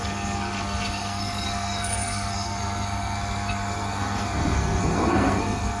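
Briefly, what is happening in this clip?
Jubilee line 1996 Stock train standing at the platform, its onboard electrical equipment giving off a steady multi-tone electric hum.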